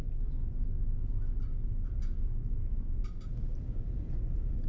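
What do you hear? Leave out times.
Steady low rumble of a large ferry under way, its engines and hull vibration carrying into the dining room, with a few light clinks of a metal fork against china plates.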